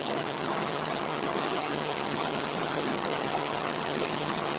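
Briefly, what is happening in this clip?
Steady rushing of flowing stream water, even and unbroken.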